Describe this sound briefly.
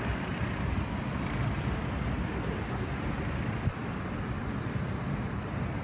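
Steady outdoor background noise: a low rumble with a hiss over it, and no distinct events.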